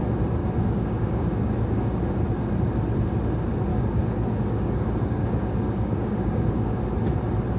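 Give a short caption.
Steady low rumble of a parked vehicle's engine idling, heard from inside the cabin.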